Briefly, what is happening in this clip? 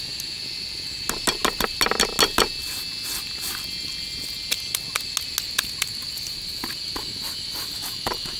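A steady high insect chorus runs throughout, under bunches of sharp wet clicks and small taps from hands pulling the skin off raw meat on a wooden cutting board.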